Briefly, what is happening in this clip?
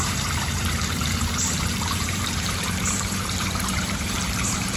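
Water spraying from an inflatable pool's hose-fed sprinkler spout and pattering into the pool water, a steady trickle with a low steady hum underneath.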